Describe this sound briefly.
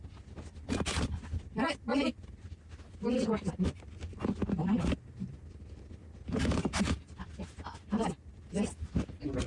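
Manual Stanley staple gun firing staples through upholstery fabric into a chair seat board.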